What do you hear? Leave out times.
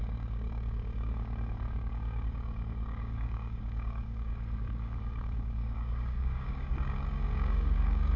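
Single-engine light aircraft's propeller engine running as the plane moves along the airstrip.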